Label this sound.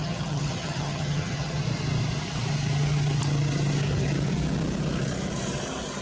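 vehicle engine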